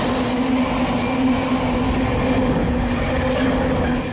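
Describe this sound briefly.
Container wagons of an intermodal freight train rolling past close by: a steady low drone under the clatter and rumble of wheels on rail, with harsher high hissing several times as the wagons go by.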